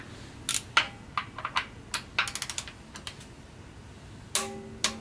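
Torque-wrench ratchet clicking and socket and wrench clinking against the head bolts while the cylinder head of a Ford 172 diesel is being torqued down. There are scattered single clicks and a quick run of about six clicks in the middle. Near the end come two sharper metal clinks that ring briefly.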